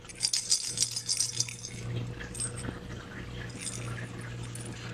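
Light metallic jingling and clinking, busiest for about the first two seconds, then a few softer jingles.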